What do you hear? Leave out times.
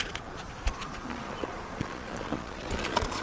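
Scattered light knocks and clicks over low rustling: a person moving about and handling things.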